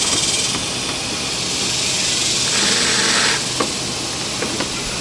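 Ryobi cordless drill/driver, set to its lowest torque, running briefly about three seconds in as it drives a screw into the plastic bumper, followed by a few short clicks, over a steady hiss.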